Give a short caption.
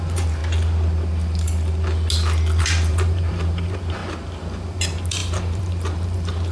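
Eating noodles with a fork: scattered sharp clicks and scrapes of the fork on the plate, with chewing, over a steady low hum.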